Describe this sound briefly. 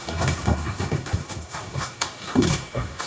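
Kittens scrambling and pouncing on a fabric cat toy and carpet: irregular scuffling, patting and rustling.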